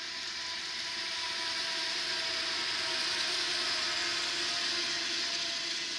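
Diesel-electric freight locomotives of a double-stack container train passing close by, followed by the stack cars rolling over the rails. A loud, steady rush with a faint hum in it, building to its loudest about halfway through.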